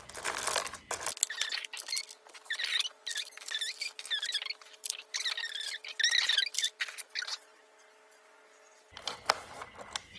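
Plastic bead bracelets clicking and rattling against each other as handfuls are picked up and set into a case's compartments, in a run of short clatters.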